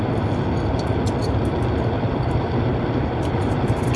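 Steady low hum inside a parked car, with a few faint small clicks from a china saucer being handled.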